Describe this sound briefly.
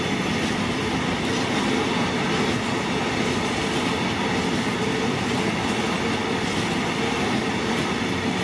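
Freight train of container flatcars rolling steadily past on the rails, a continuous clatter of wheels with a held tone running through it.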